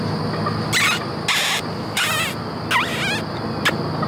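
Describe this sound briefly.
A steady chorus of insects in the woods.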